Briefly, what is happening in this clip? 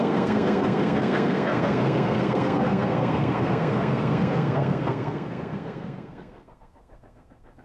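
A steam train running past, a loud, fast clatter of wheels and exhaust beats.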